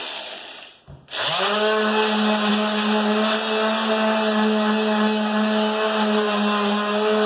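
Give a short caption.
Electric palm sander (orbital finishing sander) running steadily as it sands a small piece of wood.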